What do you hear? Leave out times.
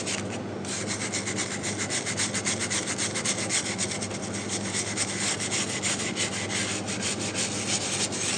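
Rapid back-and-forth hand scrubbing on the aluminium crankcase of a 1958 Harley-Davidson Sportster engine, rubbing off built-up grime, with a few brief pauses.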